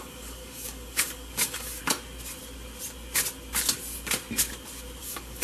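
A deck of tarot cards being shuffled in the hands: an irregular run of short, crisp card snaps and flicks, over a steady low hum.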